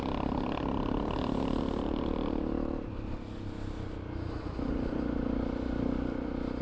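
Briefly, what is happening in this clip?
Honda CRF250 single-cylinder trail-bike engine running under way.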